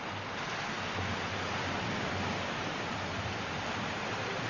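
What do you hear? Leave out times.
Steady wash of surf on the beach, an even rushing noise without distinct breaks.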